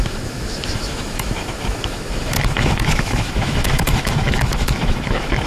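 A steady rush of surf and wind on the microphone, with a scattering of sharp clicks and knocks, most of them bunched in the middle, as the fly rod and reel are handled.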